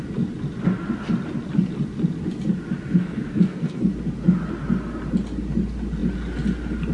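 Fetal heart monitor's Doppler speaker playing the baby's heartbeat as a fast, even pulse, a little over two beats a second. A steady low hum joins about three and a half seconds in.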